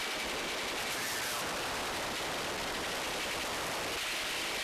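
Loud, steady rushing noise of a hovering rescue helicopter: rotor, turbine and wind, taken in at the open cabin door during a hoist.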